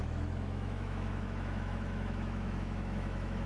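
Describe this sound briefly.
SkyTrak telehandler's diesel engine running.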